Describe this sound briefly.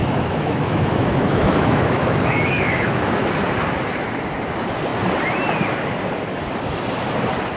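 Small ocean waves washing up onto a sandy beach, a steady wash of surf.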